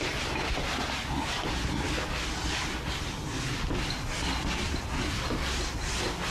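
Writing by hand: a quick run of short, scratchy strokes.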